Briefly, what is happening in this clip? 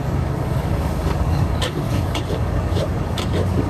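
Food sizzling in a hot pan while metal utensils tap and scrape against it in quick, irregular clicks, over a steady low hum.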